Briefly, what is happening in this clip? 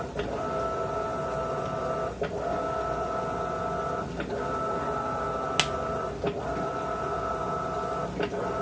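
Electrolux 17 kg top-load washing machine agitating a heavy blanket in water.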